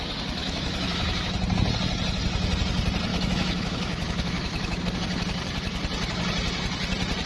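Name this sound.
circular saw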